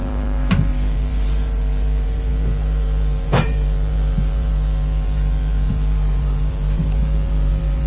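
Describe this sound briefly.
Steady electrical mains hum with many harmonics and a thin high whine, broken by a few faint clicks.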